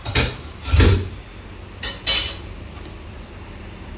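Two dull knocks, the second the louder, followed by two sharp, bright clinks in quick succession, over a steady faint hiss.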